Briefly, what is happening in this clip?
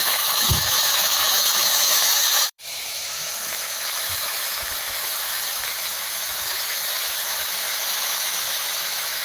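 Moist shredded banana stem sizzling in hot mustard oil in a karai, a loud, steady hiss, stirred by hand.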